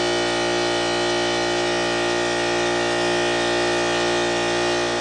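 CNC mill spindle turning a face mill through a cut under flood coolant: a steady whine of several even tones. About four and a half seconds in it gives way to a steady broad hiss.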